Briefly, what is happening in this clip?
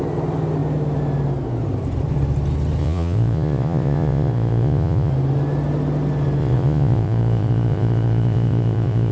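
Airboat engine and propeller running loud and revving up and down as the boat moves through the marsh.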